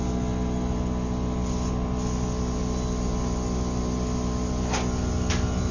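Airbrush makeup compressor running with a steady hum, and the hiss of air spraying from the airbrush gun, which grows stronger about two seconds in. Two sharp clicks come near the end.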